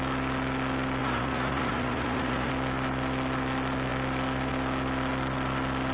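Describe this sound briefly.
Powered parachute engine and propeller droning steadily in flight.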